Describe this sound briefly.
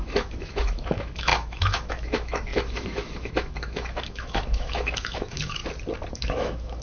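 Close-up eating sounds: chewing and crunching kimchi and bulgogi hot pot, with wet mouth clicks throughout.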